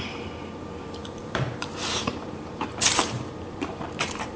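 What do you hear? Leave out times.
A person chewing and eating garlic noodles close to the microphone.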